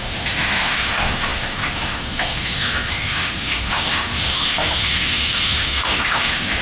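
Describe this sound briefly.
Water from a handheld shower head spraying and splashing over a wet dog's coat and streaming off it, with many small splashes throughout.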